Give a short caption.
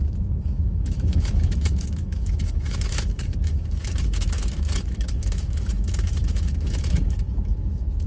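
Car cabin sound while driving on a snow-covered road: a steady low rumble of engine and tyres.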